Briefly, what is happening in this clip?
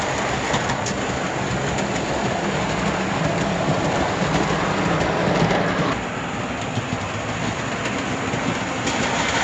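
Vintage O scale model train with cast aluminum passenger cars running on outside third-rail track: a steady rolling noise of metal wheels on the rails.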